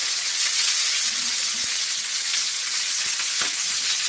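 Bacon-wrapped turkey schnitzels sizzling steadily on a very hot griddle plate over a charcoal fire, with a few faint clicks as metal tongs turn the pieces.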